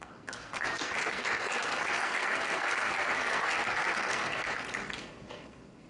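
Audience applauding: a few scattered claps, then full applause from about half a second in that dies away near the end.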